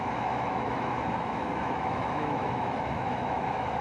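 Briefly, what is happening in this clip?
Inside the passenger car of an SRT Red Line electric commuter train running at steady speed: an even rumble and hiss of wheels on rail and running gear, with a faint thin high tone held throughout.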